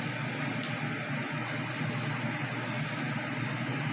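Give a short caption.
Long beans and tempeh stir-frying in a stainless steel wok: a steady sizzle over a low hum.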